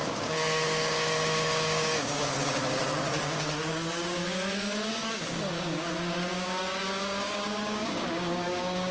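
Volkswagen Gol drag cars launching and accelerating hard: engine held at a steady high pitch for about two seconds, then climbing in pitch, with upshifts about five and a half and eight seconds in.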